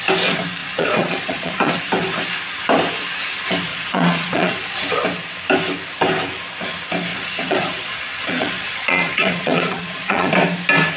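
Metal ladle scraping and knocking against a metal kadai in irregular strokes, about one or two a second, stirring a thick onion-garlic masala paste as it fries in oil over medium heat.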